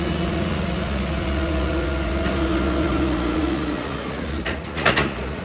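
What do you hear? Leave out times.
Skip lorry's diesel engine running steadily with a deep rumble and a low hum that rises and falls slightly.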